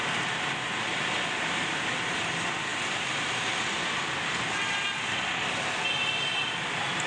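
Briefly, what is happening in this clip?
Steady roadside noise of passing traffic mixed with lentil fritters (laddu peethi) deep-frying in a large karahi of oil.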